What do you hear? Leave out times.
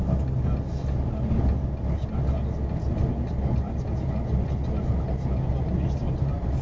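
Steady in-cab road and engine noise of a vehicle driving at motorway speed.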